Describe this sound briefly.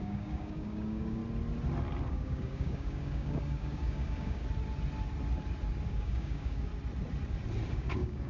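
BMW 335i's turbocharged straight-six under hard acceleration on track, heard from inside the cabin.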